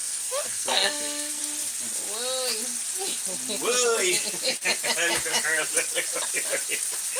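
Frying pan of pork and tomato gravy sizzling on the stove, with a person's voice making short wordless sounds over it.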